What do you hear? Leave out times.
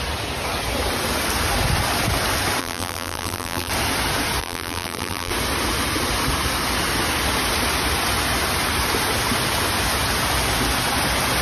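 Water steadily running and splashing down a small artificial waterfall over rocks.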